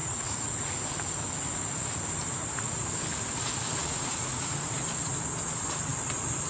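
Steady, high-pitched insect chorus, an unbroken drone, with a few faint clicks.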